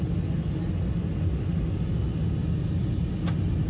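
Steady low rumble of a Boeing 747's jet engines and airflow heard inside the passenger cabin during descent, with one sharp click about three and a half seconds in.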